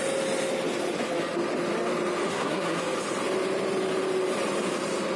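Crawler excavator's diesel engine running steadily as the machine works, with a faint whine that drops in pitch about one and a half seconds in.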